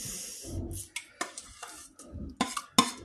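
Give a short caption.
Metal spoon scooping thick béchamel sauce from a pot and spreading it over cannelloni in a glass baking dish: wet scraping, with several sharp clinks of the spoon against the pot and the dish.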